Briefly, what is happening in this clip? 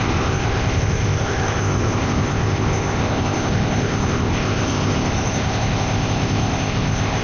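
Marine diesel engine running in a ship's engine room: a loud, steady noise with a thin high whine over a low hum.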